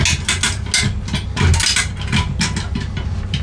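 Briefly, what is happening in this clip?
Lever hoist (come-along) ratcheting as its handle is pumped, giving a run of sharp metal clicks in quick clusters while it lifts a heavy stripped engine block.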